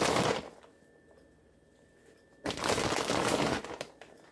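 Plastic bag of shredded cheese crinkling as it is handled. It comes in two bursts: one at the start and another from about three seconds in, with a quiet gap between.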